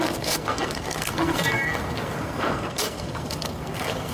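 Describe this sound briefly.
Shovel digging into gravelly soil: irregular scrapes and sharp strikes of the blade against dirt and stones, over a steady background hum.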